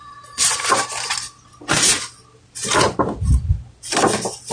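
Sheets of scrapbook paper and their plastic packaging rustling as they are handled and turned over, in four short bursts.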